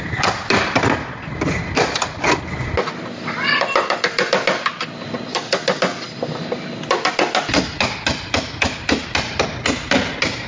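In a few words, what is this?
hammer and chisel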